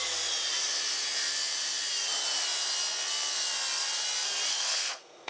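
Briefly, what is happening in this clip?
Makita cordless track saw cutting 3/4-inch plywood along its guide rail.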